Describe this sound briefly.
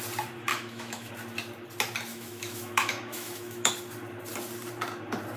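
Seasoning containers being set down and knocked against each other on a cabinet shelf: a string of irregular sharp clicks and clinks over a steady low hum.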